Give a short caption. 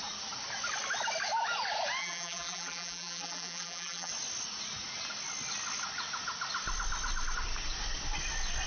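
A nature soundscape: scattered bird chirps and short trills of several kinds over a steady high insect buzz.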